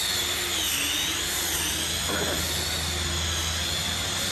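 Handheld electric grinder with a sanding disc running while it sands an epoxy floor coating to level it. It makes a steady high whine that dips in pitch and recovers a couple of times as the pad is pressed into the floor.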